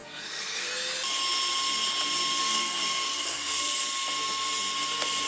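Small high-speed rotary tool, of the kind used in phone repair, spinning up over the first second and then running steadily with a constant high whine.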